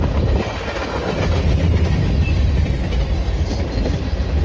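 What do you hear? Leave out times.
Freight train cars rolling past close by: a steady rumble of steel wheels on rail that swells and eases slightly as the cars go by.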